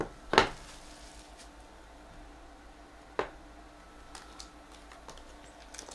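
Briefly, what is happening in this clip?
Shrink-wrap being pulled off a trading card box and the cardboard box being opened and handled, with scattered sharp clicks and taps.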